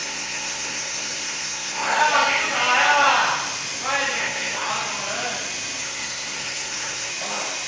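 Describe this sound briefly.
UV LED flatbed printer running as its print carriage travels over the bed: a steady hiss with a thin high whine.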